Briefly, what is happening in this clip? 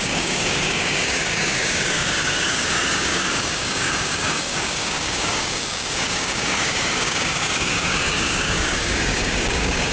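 Small model turbojet engine on a radio-controlled truck running.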